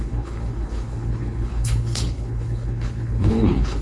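Biting into and chewing a raw cucumber slice, with two sharp crunches about two seconds in. A brief vocal sound near the end, over a steady low hum.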